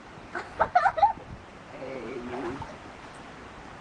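Water sloshing and splashing in an inflatable paddling pool as a child wades and moves about in it, with short bits of voice over it.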